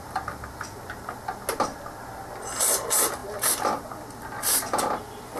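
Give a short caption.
Hands working on parts inside an opened CRT monitor: irregular clicks, rattles and scrapes of plastic and metal.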